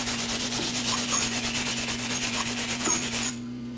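Sandpaper rubbing by hand along the grain of a wooden spoon's turned handle in quick back-and-forth strokes, to take out the sanding marks left from sanding with the lathe spinning. It stops about three and a half seconds in, with a faint steady hum underneath.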